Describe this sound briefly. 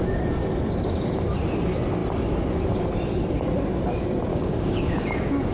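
Morning outdoor ambience.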